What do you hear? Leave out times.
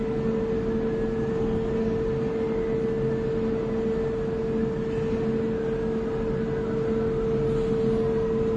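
Ocean Express funicular train pulling into the station behind the platform screen doors: a steady mechanical hum with a constant pitched tone.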